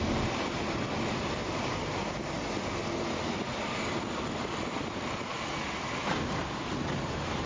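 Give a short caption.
Cabin noise of a Piper PA-28 light aircraft landing on a grass strip: the engine and rushing air make a steady noise, joined by the wheels rolling over the grass.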